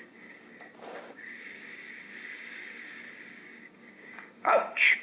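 Puppy giving two short, sharp barks in quick succession near the end.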